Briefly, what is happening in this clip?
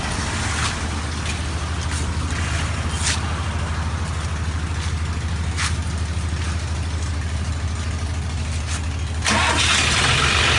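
John Deere tractor diesel engine running at idle with a steady low hum.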